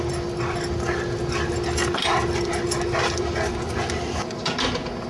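Dogs playing, with a sharp knock about two seconds in and two smaller knocks near the end.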